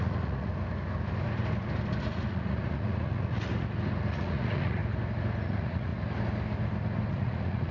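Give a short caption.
Union Pacific diesel-electric locomotives hauling a double-stack intermodal freight train, their engines droning steadily over the rumble of the train rolling along the rails.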